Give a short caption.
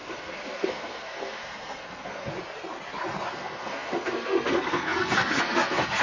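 Freight train hopper cars rolling past, wheels rumbling steadily on the rails.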